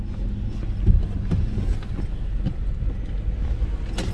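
Car running with a steady low rumble heard from inside, with a few light knocks and clicks and one sharper knock about a second in.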